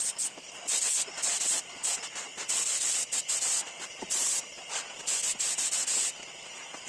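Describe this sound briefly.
Gravity-feed air spray gun hissing in on-and-off bursts as its trigger is pulled and released, spraying finish onto wood.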